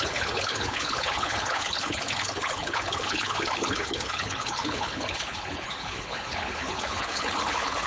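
Steady rush of water pouring through a reef aquarium's sump and drain plumbing, with a few faint clicks.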